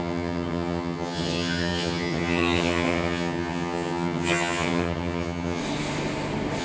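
Steady hum of workshop machinery, with one sharp clunk about four and a half seconds in as the manual screen-printing press frame is handled.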